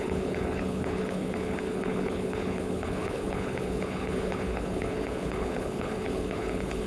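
Pulsed TIG welding arc from a Withus MULTI523CT multi-process welder set to pulse at 2 Hz. It gives a steady hiss and hum with a light tick about four times a second.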